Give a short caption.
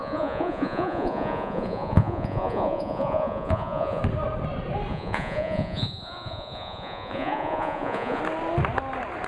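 Basketball being dribbled and bounced on a hardwood gym floor during a game, with players' and spectators' voices echoing around a large hall.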